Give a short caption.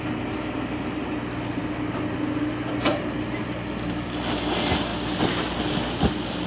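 Komatsu PC200 hydraulic excavator's diesel engine running steadily under load while the bucket digs soil. Several sharp metallic clanks and scrapes from the bucket and arm come through.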